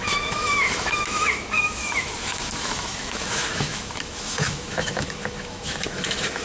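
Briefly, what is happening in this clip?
A dash cam and its suction-cup mount being handled and pressed onto a car windscreen: a run of clicks and knocks.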